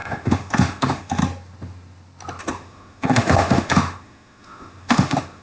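Typing on a computer keyboard: several short runs of keystroke clicks separated by brief pauses.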